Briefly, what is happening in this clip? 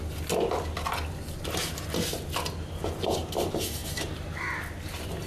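Hands rubbing ground spices into small whole fish (puti barbs) in a plastic bowl: irregular soft squelches, scrapes and light knocks of fingers and fish against the bowl, over a low steady hum.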